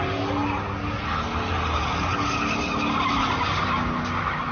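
Pickup truck doing a burnout: the engine runs hard at high revs while the rear tyres squeal and screech continuously against the pavement.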